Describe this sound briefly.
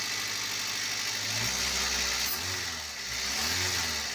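Toyota Avanza four-cylinder petrol engine idling steadily with a new spark plug and ignition coil fitted, which the mechanic takes as the misfire being cured.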